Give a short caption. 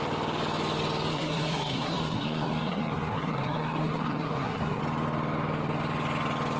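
Diesel semi-truck engine idling steadily, a constant low drone.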